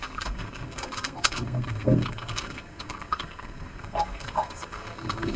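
Computer keyboard typing: a run of quick, irregular key clicks.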